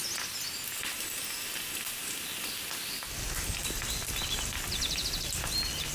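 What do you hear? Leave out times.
Wood fire crackling and sizzling faintly under skewered prawns grilling over it, with birds chirping in the background.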